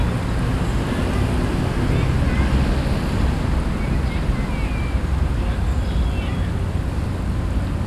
Parque de la Ciudadela, Passeig de Picasso, Barcelona, Barcelona, España - Sculpture Fountain "Homenatge a Picasso" by Antoni Tàpies
Water recording made during World Listening Day.
Barcelona, Spain, 18 July, ~13:00